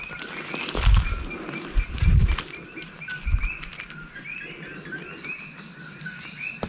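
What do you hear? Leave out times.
A dense evening chorus of coqui frogs, many short two-note calls repeating without pause.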